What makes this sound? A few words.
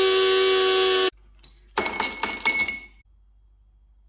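drink mixer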